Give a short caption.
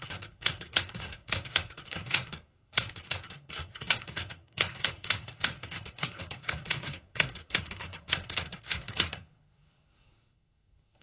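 Typewriter keys being struck in quick runs of typing with short pauses between them.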